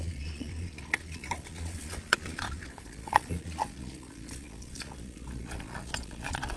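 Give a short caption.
A puppy eating dry kibble from a metal bowl: scattered sharp crunches and clicks of chewing.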